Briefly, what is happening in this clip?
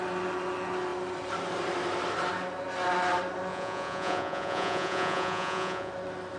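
Several electric banana fibre extraction machines running with a steady motor hum.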